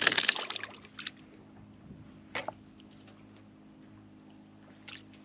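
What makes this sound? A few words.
water splash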